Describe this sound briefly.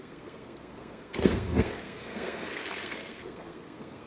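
People jumping one after another into a shallow river pool.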